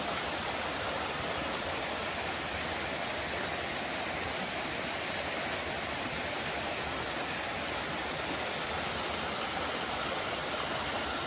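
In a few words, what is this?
waterfall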